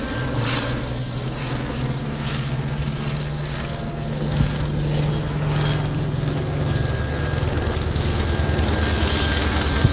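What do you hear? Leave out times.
Police helicopter circling low overhead: a steady drone of rotor and turbine engine, its tone slowly sweeping as it moves around the sky.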